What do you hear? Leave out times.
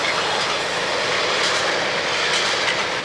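A long freight train of loaded flat wagons passing close by, its wheels clattering over the rail joints with brief high squeals.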